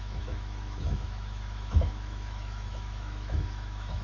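Steady electrical hum with a handful of short, soft, low thumps from computer keyboard keystrokes as code is typed; the strongest comes about two seconds in.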